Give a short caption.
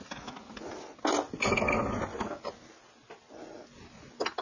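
Hand work on a stopped metal lathe's chuck: a chuck key turning and clicking in the jaws as a gear blank is clamped, with scattered light metal clicks and knocks.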